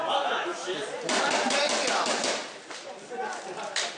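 A quick run of about eight sharp knocks close to the microphone, in just over a second, amid people's voices, followed by a single click near the end.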